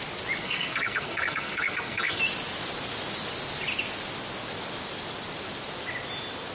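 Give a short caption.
Birdsong: small birds singing phrases of quick chirps and trills over a steady background hiss.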